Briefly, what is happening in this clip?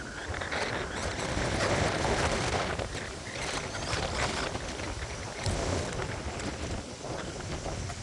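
Strong wind gusting across the microphone over choppy river water.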